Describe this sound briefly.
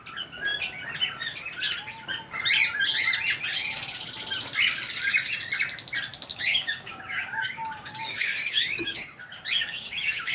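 Many small caged birds chirping and calling together in an aviary, a busy, overlapping high-pitched chatter that never lets up.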